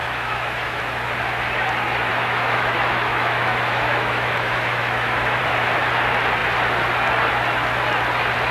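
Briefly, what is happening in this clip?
Boxing arena crowd noise.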